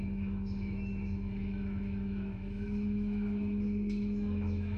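Fishing boat's engine and hydraulic pot hauler running with a steady drone while a string of pots is hauled, stepping up slightly in pitch and loudness about three seconds in.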